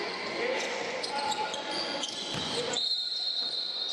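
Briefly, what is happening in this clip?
A basketball bouncing on the court in a large echoing sports hall, with players' voices.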